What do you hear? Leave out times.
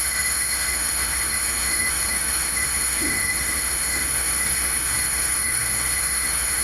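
On-car brake lathe turning a mounted brake rotor while its cutting bits machine the rotor faces: a steady high-pitched squeal from the cut over the lathe's low motor hum.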